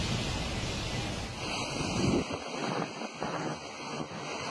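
Cyclone-force wind and heavy driving rain: a dense, steady rush of noise with gusts buffeting the microphone. About one and a half seconds in it cuts to a different recording of the storm, with less low-end buffeting.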